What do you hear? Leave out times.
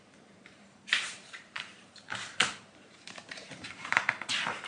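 Handling noises of a small cardboard product box and a paper booklet: scattered sharp clicks and taps with short rustles.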